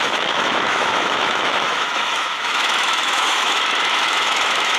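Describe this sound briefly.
Go-kart engine running hard at speed, heard from onboard with a dense rattling, crackling texture.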